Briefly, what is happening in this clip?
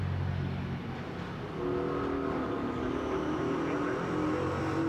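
Airbus A319's twin jet engines running as the airliner slows and turns off the runway after landing.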